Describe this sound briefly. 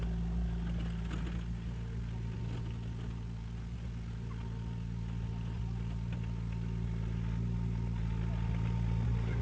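Old, high-hour mini excavator's diesel engine running as the machine tracks toward the camera.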